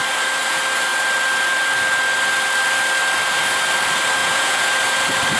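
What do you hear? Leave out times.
Bee vacuum's motor running steadily with a high, constant whine.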